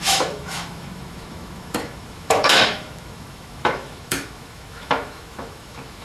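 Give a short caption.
Ductile-iron piston ring being spread open with a ring expander and worked onto the piston: a dozen or so irregular small metal clicks and scrapes, some with a short ring after them.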